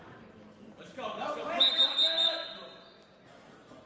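Voices shouting across a large school gymnasium, loudest from about one to two and a half seconds in, with a quieter hubbub before and after.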